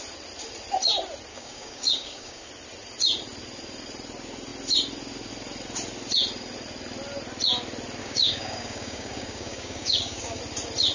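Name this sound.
finch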